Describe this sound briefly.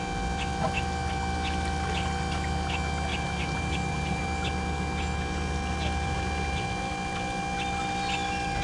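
Hydraulic pump of a Sunstream SunLift boat lift running with a steady whine as it raises the loaded cradle out of the water.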